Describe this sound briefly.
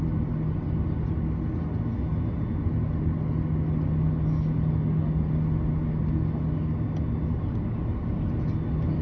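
Cabin noise inside a Boeing 737-800 on the taxiway with its CFM56 engines at idle: a steady rumble and hum.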